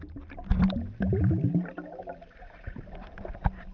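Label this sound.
underwater water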